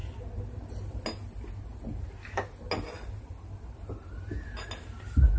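Hands spreading and pressing a T-shirt flat on a tiled floor: scattered light clicks and knocks, with a dull thump about five and a half seconds in as the palms press down.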